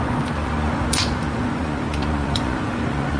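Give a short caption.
Sharp clicks of a crimping tool closing an RJ45 plug onto Ethernet cable.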